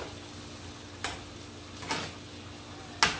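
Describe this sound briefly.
Spoon knocking and scraping against a small frying pan while stirring tomato sauce.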